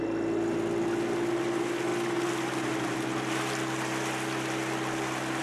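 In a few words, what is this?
boat motor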